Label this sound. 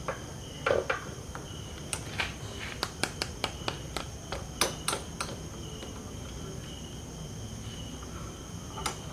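syringe tapping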